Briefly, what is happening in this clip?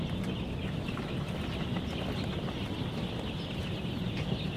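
Thousands of 12-day-old chicks peeping together in a dense, continuous chorus of high chirps.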